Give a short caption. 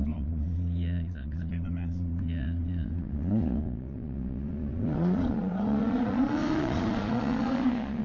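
The turbocharged five-cylinder engine of a Stage 3 Audi RS3 saloon, heard from inside the cabin.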